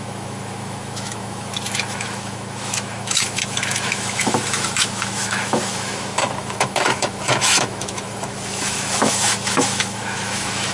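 Hand working the car's centre console controls: a run of small, sharp clicks and taps, the loudest about three seconds in, over a low steady hum.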